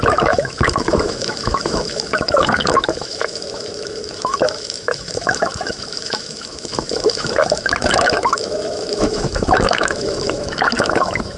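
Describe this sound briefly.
Water sloshing, gurgling and bubbling around a camera held just under the surface while snorkeling, with irregular clicks and crackles that rise and fall as it moves through the water.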